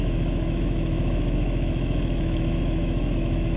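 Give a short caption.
Vehicle engine running under way at a steady speed.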